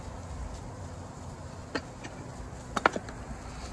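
Steady low background rumble with a single light click about two seconds in and a short cluster of clicks around three seconds in, from containers being handled on an outdoor prep table.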